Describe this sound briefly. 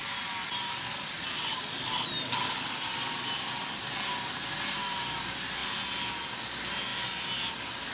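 Electric angle grinder with a sanding disc whining at high speed as it sands a forged steel axe head.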